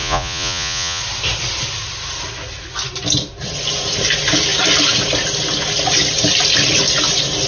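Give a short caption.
Water running from a tap into a sink.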